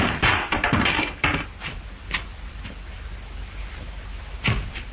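A quick run of sharp wooden knocks and clacks, then one more knock near the end: a pool cue and billiard balls clattering on a pool table.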